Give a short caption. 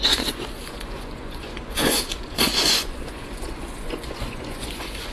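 Close-miked crunching and chewing of a crisp deep-fried bread pocket stuffed with green pepper, the crust crackling under the teeth.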